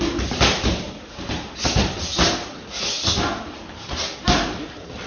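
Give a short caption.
Boxing gloves landing on gloves, arms and headgear in close-range sparring: an irregular run of sharp slaps and thuds, with shoes scuffing on the ring floor.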